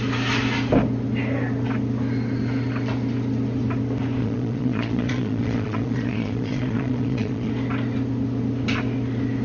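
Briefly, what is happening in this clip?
Household items being moved about in a coat closet: frequent light clicks and rustles.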